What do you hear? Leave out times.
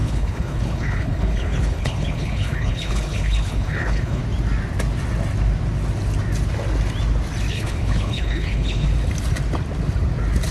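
A broom used as a paddle splashing and stirring knee-deep floodwater as an inflatable paddling pool is rowed along, over a steady rumble of wind on the microphone. Short high chirps come and go throughout.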